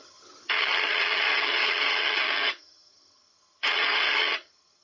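Uniden 300 CB radio hissing with loud static in two bursts, one of about two seconds and one of under a second, each cutting in and out abruptly: the receiver's squelch opening on stations keying up with no speech coming through.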